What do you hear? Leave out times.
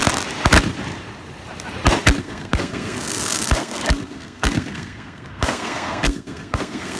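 Aerial fireworks going off in quick succession: many sharp bangs of bursting shells over a steady crackle.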